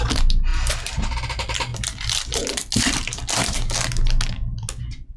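A Topps Merlin Chrome trading-card pack's wrapper being torn open and crinkled by hand. There are two sharp, loud rips about two and a half seconds in, and the crinkling stops about four and a half seconds in.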